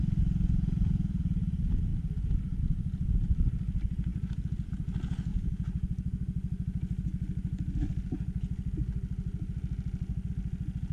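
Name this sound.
motorcycle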